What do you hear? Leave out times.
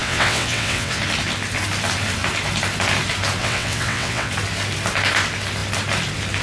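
Chocolate bar wrapper rustling and crinkling as it is picked at and torn open by hand, with sharper crackles a few times, over a steady crackly hiss and a faint low hum.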